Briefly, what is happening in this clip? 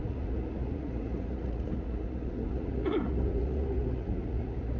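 Electric commuter train running.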